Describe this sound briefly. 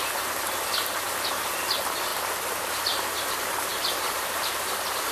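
Small stream running over branches and debris: a steady rush of water with frequent short, high plinks of water drops.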